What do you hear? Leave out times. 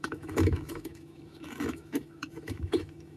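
Carving knife slicing and paring a white pine carving: irregular short cuts and scrapes, some sharp and louder, with brief pauses between strokes.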